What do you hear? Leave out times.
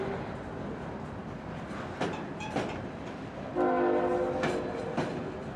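Norfolk Southern freight locomotive's air horn sounding four blasts.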